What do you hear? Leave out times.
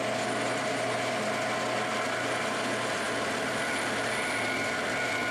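Metal lathe running at about 200 RPM while an annular cutter bores into a solid brass bar. The machine noise is steady, with a high tone that comes and goes several times.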